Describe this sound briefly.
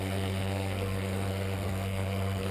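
Paramotor engine and propeller running steadily in flight: a constant, loud drone with an even pitch throughout.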